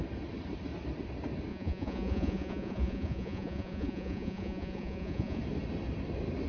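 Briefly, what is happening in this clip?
Norfolk Southern manifest freight train rolling past at about 30 mph, a steady loud rumble of steel wheels on rail from the passing cars.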